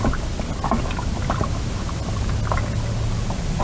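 Wooden spoon stirring broth and chopped vegetables in an Instant Pot's inner pot: faint liquid stirring with scattered soft knocks of the spoon against the pot.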